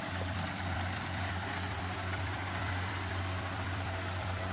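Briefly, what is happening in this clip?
Diesel engine of a rice combine harvester running as it cuts the field: a steady low drone with a rapid pulse and a haze of machine noise.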